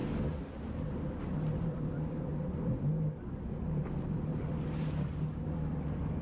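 Jet ski engine running with a steady low note, with wind noise on the microphone.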